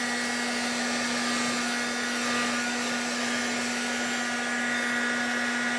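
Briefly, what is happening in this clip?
Handheld heat gun running steadily, a constant motor hum under a rush of blown air, drying wet acrylic paint on paper.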